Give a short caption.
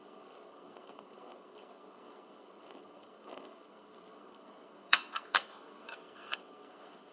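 Kitchen knife cutting a cake and clinking against the plate underneath.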